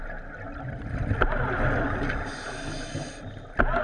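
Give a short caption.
Underwater recording of a diver propulsion vehicle's electric motor and propeller running steadily, with sweeping whines, along with scuba regulator breathing.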